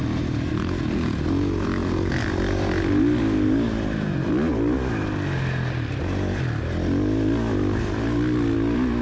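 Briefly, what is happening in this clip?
KTM four-stroke single-cylinder motocross bike engine under hard riding, revving up and dropping back again and again as the rider works the throttle and shifts.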